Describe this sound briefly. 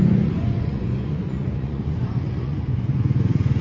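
Street traffic dominated by a motorcycle engine running and swelling louder and softer several times, with voices now and then.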